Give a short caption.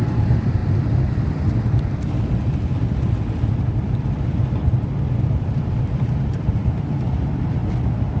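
Airbus A350-900 cabin noise during takeoff and initial climb: a steady, deep rumble of the Rolls-Royce Trent XWB engines and rushing air, heard from inside the cabin.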